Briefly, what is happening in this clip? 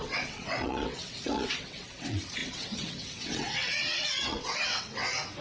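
Pigs squealing and grunting: many short, high-pitched calls overlapping one another with no break.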